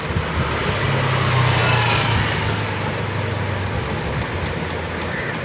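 Electric coil winding machine running, spinning fast as it winds wire onto a ceiling fan's running coil, with a steady low hum that is strongest in the first half and a few faint ticks near the end.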